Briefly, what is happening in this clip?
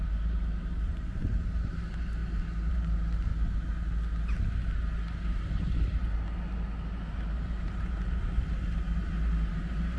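Wind rumbling on the microphone during a walk in wet, windy weather, with a faint hiss.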